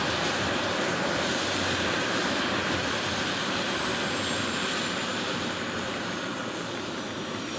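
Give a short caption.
Model gas-turbine engine of a large radio-controlled Mil Mi-24 scale helicopter running on the ground with its rotor turning: a loud, steady turbine whine.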